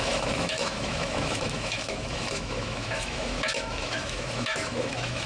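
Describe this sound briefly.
Cabbage, carrots and other vegetables frying in an aluminium pot while being stirred and tossed, with a steady sizzle and frequent short clicks and knocks of the utensil against the pot.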